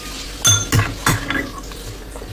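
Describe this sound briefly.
Fingers squishing and mixing rice with curry gravy on a steel plate.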